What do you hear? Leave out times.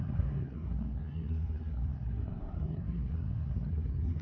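A steady low motor hum, with a few faint bird chirps.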